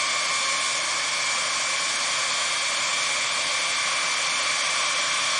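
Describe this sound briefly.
B-52H Stratofortress jet engines (Pratt & Whitney TF33 turbofans) running steadily on the ground: a high, even whine over a loud rushing hiss, with no change in pitch.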